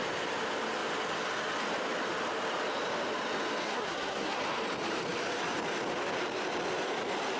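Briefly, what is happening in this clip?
New York City Subway R188 train pulling into an underground station: a loud, steady rumble of wheels on rail.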